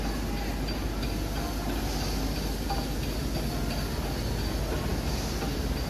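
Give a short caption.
LMS Stanier Class 5 'Black Five' steam locomotive 45231 rolling slowly past along the platform line, a steady loud rumble of the engine and its wheels on the track.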